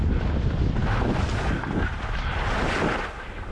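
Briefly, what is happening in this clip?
Wind buffeting the camera microphone at skiing speed, with the hiss of skis sliding and carving over snow swelling and fading through the turns.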